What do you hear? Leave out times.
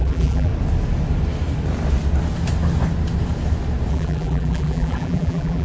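Steady low rumble of a city bus's engine and road noise heard from inside the moving bus, with a few faint clicks.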